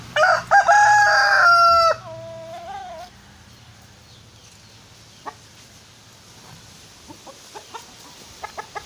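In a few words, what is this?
chicken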